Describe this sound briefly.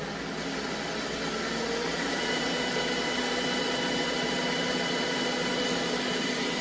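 Steady fan hiss with a few faint steady high tones running under it, with no separate clicks or knocks.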